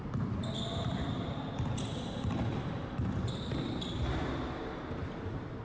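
A basketball bouncing on an indoor court in a large sports hall, with sneakers squeaking briefly on the floor several times and faint players' voices.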